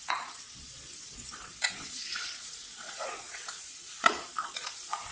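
Minced raw chicken sizzling in hot oil in an aluminium saucepan while a metal spoon stirs it, clinking and scraping against the pan. There are sharp knocks from the spoon about one and a half seconds in and again about three and a half seconds in.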